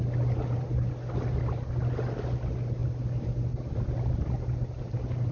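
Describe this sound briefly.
Wind gusting on the microphone and small lake waves lapping against the shore, over a steady low drone from a distant engine.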